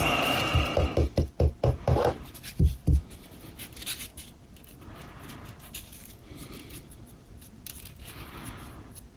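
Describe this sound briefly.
A paintbrush scrubbing a miniature in faint, scratchy strokes while dry brushing.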